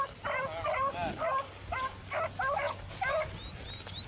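A brace of beagle hounds baying in quick, repeated calls as they run a rabbit's track.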